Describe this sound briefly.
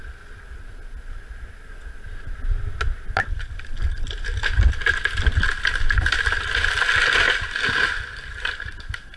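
Chainsaw running in a felling cut, revving up loud in three long stretches and easing back in between, with low rumble from wind on the microphone during the loud parts.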